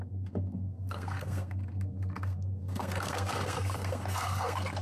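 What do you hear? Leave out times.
Brown paper bag rustling and crinkling as a cardboard takeaway box and small food items are lifted out and set down, with irregular light knocks and clicks.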